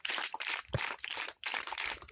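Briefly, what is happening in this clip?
A group of people clapping, an irregular patter of many claps.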